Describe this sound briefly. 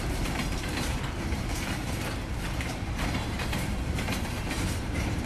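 CSX freight train cars rolling past, a steady low rumble with dense clickety-clack of wheels over rail joints.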